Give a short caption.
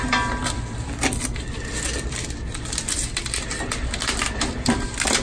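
Rustling and scraping of a padded fabric armrest cover being stretched over a wheelchair armrest by hand, with Velcro hook-and-loop straps pressed and pulled to fasten it underneath.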